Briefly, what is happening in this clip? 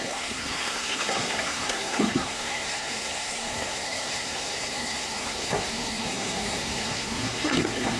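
Toilet flushing.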